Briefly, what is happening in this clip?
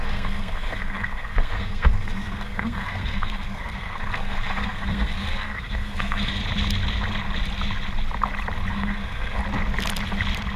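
Choppy water splashing and sloshing around a kayak, with wind rumbling on the action camera's microphone.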